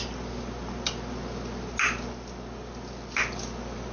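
Grapefruit being eaten: four sharp, isolated clicks over a quiet background, the loudest about halfway through, from chewing and handling the wet fruit segments.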